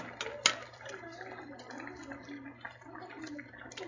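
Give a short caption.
Stainless steel pot of coconut milk with shrimp and pechay simmering, with several sharp metal clinks and clanks of the pot and its stainless lid as the lid is set on.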